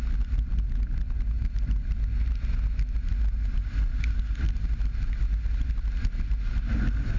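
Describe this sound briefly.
Jeep Patriot driving at a steady pace along a wet dirt road: a loud, steady low rumble of engine and tyre noise.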